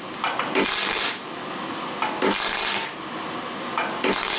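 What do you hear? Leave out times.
MIG welder laying five short tack welds on a steel chassis dumb iron.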